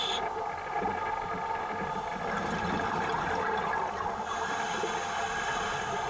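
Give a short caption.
Scuba diver breathing through a regulator underwater.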